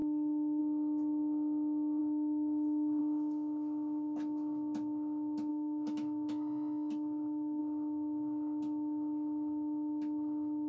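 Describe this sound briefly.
A 1949 Motorola VT73 television running with a picture on screen gives out a steady low tone with fainter higher overtones.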